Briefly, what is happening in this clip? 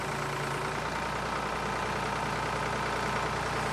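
Ford 555 backhoe's engine running steadily while the bucket and thumb work brush.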